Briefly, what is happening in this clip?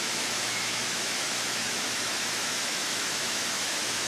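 GC-100-S-DF plastic recycling pelletizing line running: a loud, steady mechanical noise.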